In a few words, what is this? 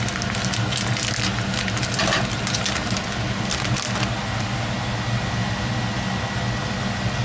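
plastic packaging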